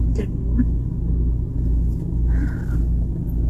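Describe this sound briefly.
Low, steady rumbling hum that pulses slightly, with a few faint clicks over it.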